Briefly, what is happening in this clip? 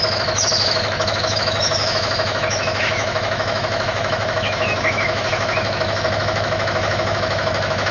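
A steady mechanical hum runs throughout.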